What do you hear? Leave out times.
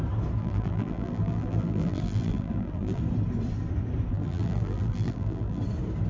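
Vintage railway carriage running along the track, heard from an open carriage window: a steady rumble of wheels on rails, with irregular clicks as the wheels cross rail joints.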